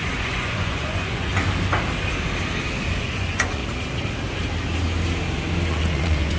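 Steady low rumble of traffic and stall noise, with a few light clinks of cookware. A louder metallic clatter comes near the end as the aluminium saucepan is set down on the gas burner.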